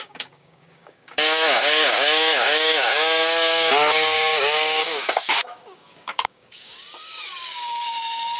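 An electric jigsaw cutting wood, its motor note dipping again and again as it is loaded; it stops about five and a half seconds in. About a second later a small rotary tool spins up with a rising whine and runs on at a steady high pitch.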